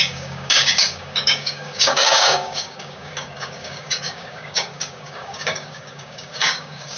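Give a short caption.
Steel trowel scraping and clinking against a mortar pan and the back of a ceramic tile as cement mortar is scooped up and spread on the tile. A rapid series of short scrapes and taps, with a few longer scrapes.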